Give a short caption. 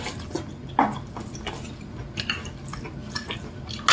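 Close-miked eating: noodles slurped and chewed, with scattered light clicks of chopsticks and a spoon against ceramic bowls.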